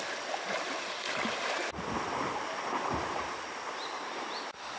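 Water splashing from a swimmer's arm strokes in a river, a few separate splashes over the steady rush of flowing water.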